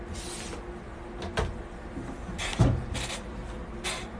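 Scattered handling sounds of things being moved about on a table: a few short rustles and knocks, the loudest a dull thump a little before the three-second mark, over a faint steady hum.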